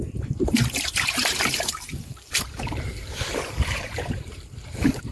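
River water splashing and sloshing as fishermen wade through it, under a steady low rumble of wind on the microphone, with a few sharp knocks.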